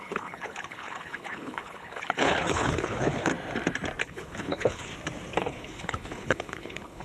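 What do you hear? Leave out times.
Open-air noise on a bass boat: a low hiss of wind and water with scattered knocks and clicks.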